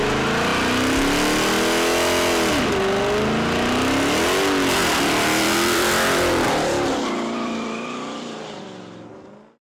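Dodge Challenger doing a burnout: the engine revs up and down again and again while the rear tyres spin against the asphalt. The sound fades near the end and then cuts off.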